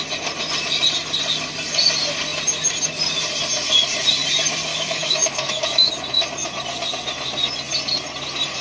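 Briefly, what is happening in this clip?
Crawler bulldozer working: its diesel engine note dips and rises a few times under a steady high squealing and rattling of the steel tracks.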